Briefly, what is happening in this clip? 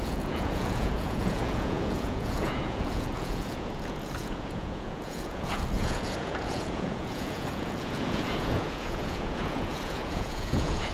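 Surf washing and breaking against the rocks of a jetty, with wind buffeting the microphone.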